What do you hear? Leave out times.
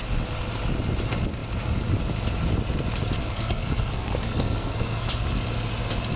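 Deutz-Fahr Agrolux 80's four-cylinder diesel engine running steadily under PTO load, driving a Maschio Terminator shredder as its rotor chops dry crop stalks and branches.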